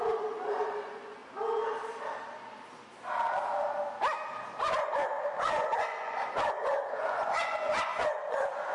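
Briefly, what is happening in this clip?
Several small dogs barking and yipping in play. Three drawn-out, whining howls come first.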